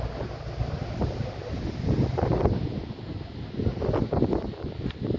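Wind buffeting a phone microphone, a steady low rumble, with louder irregular noises about halfway through and again near the end.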